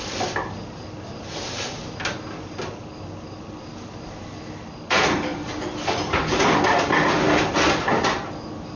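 Metal oven rack and baking sheet clattering as pies are set into a hot oven. A few light knocks come first, then from about halfway through a sudden burst of scraping and rattling that lasts a few seconds.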